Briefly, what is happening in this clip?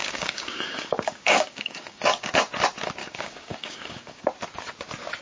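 Cardboard passata carton handled in the hands, giving a string of irregular crackles and sharp taps.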